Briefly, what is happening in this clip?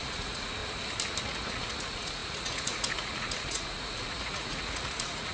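Hacker A60-16L brushless electric motor driving a homemade six-blade propeller at a steady speed on a test stand: a constant rush of prop wash with a high, even whine, and a few faint clicks from the rig later on.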